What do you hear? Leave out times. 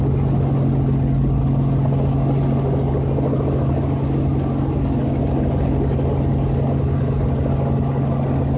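A light helicopter's engine and rotor drone steadily, heard from inside the cabin.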